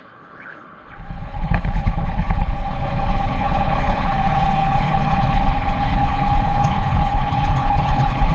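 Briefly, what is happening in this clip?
A few short whooshing bursts of a logo intro.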